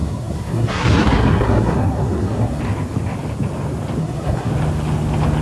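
Artillery shelling: a heavy explosion about half a second in that rumbles away, over a continuous low rumble.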